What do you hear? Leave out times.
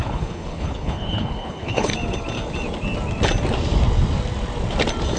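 A vehicle running along a road: a steady rumble of engine and road noise, with a few sharp clicks.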